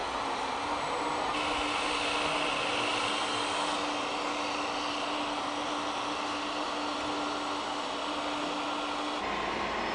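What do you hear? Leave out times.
Radio-controlled scale model vehicles running, with a steady motor whine.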